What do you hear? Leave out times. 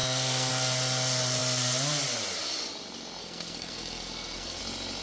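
Petrol chainsaw cutting into an old wooden beam at high revs.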